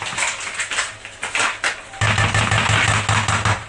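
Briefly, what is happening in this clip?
A spoon scraping and knocking against a frying pan on the stove as the food is stirred, with scattered light knocks.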